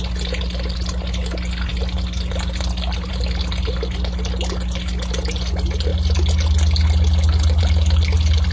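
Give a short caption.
Steady trickle of water pouring into a small garden pond, over a low, steady hum.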